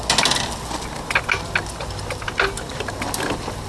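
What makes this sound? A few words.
clicks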